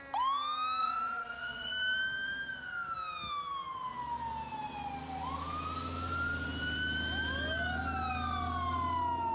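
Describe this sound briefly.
Fire engine sirens wailing as the apparatus pulls out and passes.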